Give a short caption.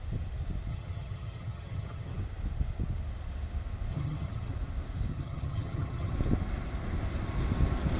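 A train of steelworks torpedo ladle cars passing close by, its wheels rumbling on the rails with a steady high metallic squeal.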